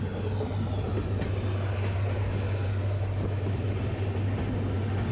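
Jan Shatabdi Express passenger train running at speed, heard from its open door: a steady low drone with a rushing noise over it, likely wind over the microphone.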